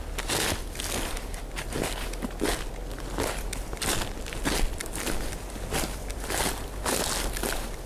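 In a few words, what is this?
footsteps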